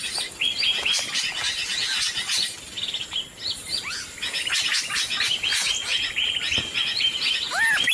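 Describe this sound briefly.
Bird-luring recording of agitated drongo (srigunting) calls: dense, overlapping rapid chirps and whistles, with now and then a lower curved whistle, running on without pause.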